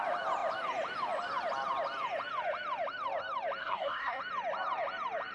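Fire engine siren in a fast yelp, its pitch rising and falling about three times a second, cutting off suddenly just before the end.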